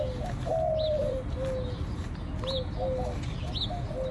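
A dove cooing: a longer coo followed by a run of shorter, lower coos. A small bird gives a short high chirp every second or so.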